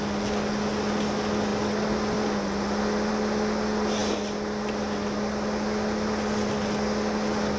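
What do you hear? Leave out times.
Forestry machine's diesel engine running steadily at high revs, its pitch dipping briefly a few times, with occasional short clicks or cracks over it.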